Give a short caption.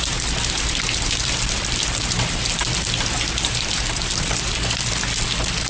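Rain falling steadily, a dense patter of drops, over a steady low hum.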